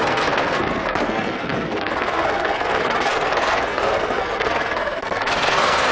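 Helicopter in flight, its rotor and engine noise mixed with a steady rush of wind buffeting the microphone through the open-sided cabin. The noise grows brighter and a little louder near the end.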